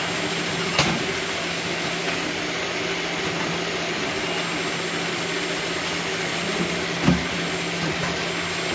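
Bottle labelling machine and its conveyor running with a steady hum. Over it, a sharp knock about half a second in and a louder thump about six and a half seconds in, as hollow plastic jerrycans are handled off the conveyor.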